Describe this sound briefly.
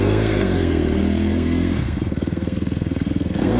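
Dirt bike engine revving up and down as the rider rolls on and off the throttle.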